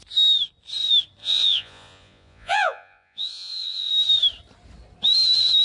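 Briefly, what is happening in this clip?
A person whistling loudly to a flying pigeon flock.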